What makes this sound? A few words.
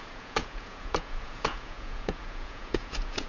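baton on wedge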